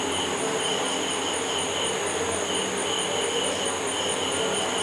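Steady, high-pitched chirping of insects such as crickets, pulsing evenly about four times a second, over a faint low hum.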